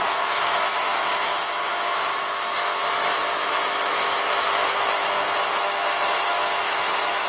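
Beef and onion masala sizzling steadily in an aluminium pressure-cooker pot on a gas burner as it is fried before water goes in.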